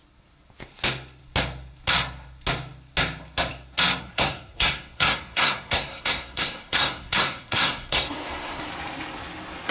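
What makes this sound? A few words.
banging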